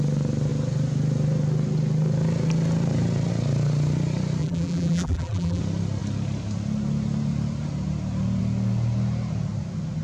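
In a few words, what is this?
engine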